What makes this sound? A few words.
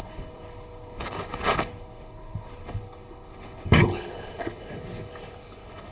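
wood knock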